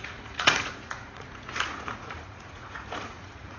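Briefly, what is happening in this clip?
Pecan halves tipped from a crinkling plastic bag into a small stainless steel measuring cup: a few scattered clicks and rustles.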